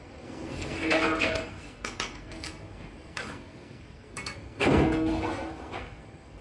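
Bricklayer's steel trowel scraping mortar and knocking bricks into place: a scrape about a second in, a few sharp clicks, then a louder ringing knock just past halfway.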